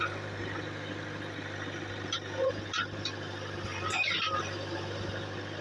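JCB 3DX backhoe loader's diesel engine running steadily while the backhoe digs. A few sharp clinks and knocks from the digging come through around the middle, with a short cluster of them just past it.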